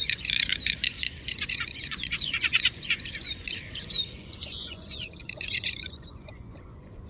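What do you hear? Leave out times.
Garganey drake calling with its dry, rapid rattle in long runs of quick clicks.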